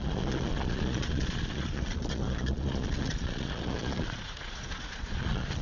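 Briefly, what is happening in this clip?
Noise of someone travelling along a gravel forest trail.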